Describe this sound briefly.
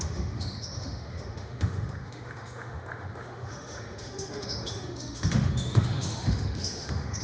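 Live basketball game in a gym: a basketball bouncing on a hardwood court in frequent knocks, with players' and spectators' voices calling out, all echoing in the large hall.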